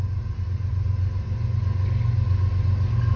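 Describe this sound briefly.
Approaching diesel locomotive, Union Pacific 5275, its engine's low rumble growing steadily louder as it nears.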